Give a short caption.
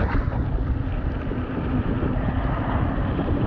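Orbea Rallon mountain bike ridden fast down a wet trail: wind buffeting the helmet or chest camera's microphone over a steady rush of tyre noise, broken by frequent short knocks and rattles as the bike hits roots and rocks.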